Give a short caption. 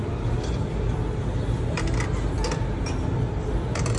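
Metal kebab skewers clinking sharply a few times against the steel rack of a tabletop barbecue grill as they are set down and turned, over a steady restaurant background hum and murmur.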